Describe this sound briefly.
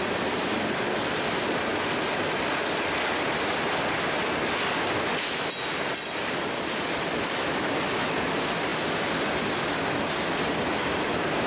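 Freight cars of a passing train rolling by close at hand, a steady loud rumble and clatter of wheels over the rails and crossing.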